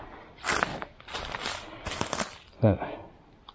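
Footsteps crunching on a sandy, gravelly bush track strewn with dry leaves and twigs, a few steps in a row through the middle.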